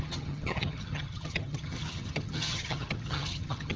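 Wind buffeting the microphone over choppy water slapping and splashing against a kayak hull, with scattered knocks and clicks of gear on the deck and a brief splash of spray about two and a half seconds in.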